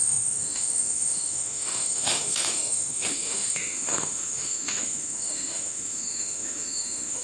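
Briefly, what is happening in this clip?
Forest insects.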